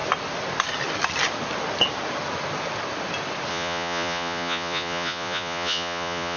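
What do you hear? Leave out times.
Steady rush of running water.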